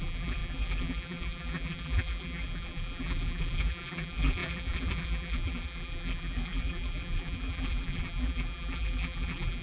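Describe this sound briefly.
Suzuki V-Strom DL1000 V-twin motorcycle running steadily at road speed, heavily mixed with low wind rumble on the bike-mounted camera's microphone.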